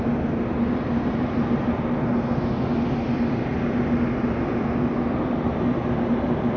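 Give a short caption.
Locomotive standing at the station platform: a steady hiss with a constant low hum running under it.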